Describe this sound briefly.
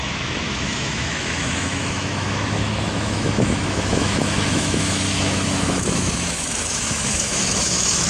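Single-engine propeller plane's engine running steadily as the high-wing plane comes in low and lands on grass.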